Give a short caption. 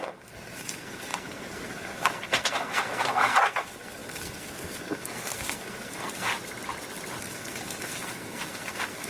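Plastic deco mesh rustling and crinkling in irregular bursts as it is bunched and twisted by hand, over a steady faint hum.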